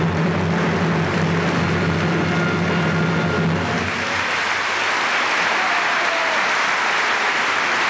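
Theatre audience applauding, with a low held note from the orchestra under it that stops about three and a half seconds in, leaving the applause alone.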